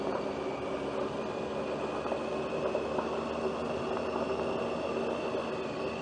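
Motorcycle riding along at a steady speed: the engine runs evenly under a constant noise, with a faint high whine that rises slightly and then holds.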